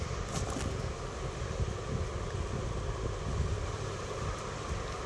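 Steady background noise, a low rumble under a faint hiss, with no clear event standing out.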